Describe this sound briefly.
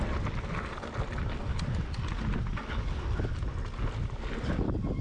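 Mountain bike riding fast down a dirt trail: wind buffeting the microphone and a steady rumble of knobby tyres on dirt, with frequent clicks and rattles from the bike over the rough ground.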